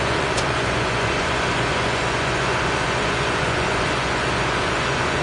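Steady low electrical hum under a broad hiss, with one faint click about half a second in.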